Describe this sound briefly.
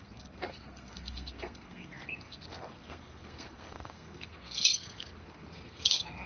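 Goats bleating now and then in a pen, wavering calls.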